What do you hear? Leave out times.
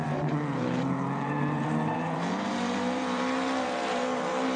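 Nissan S13 drift car at full drift: the engine revs rise and fall again and again under throttle while the rear tyres squeal and skid.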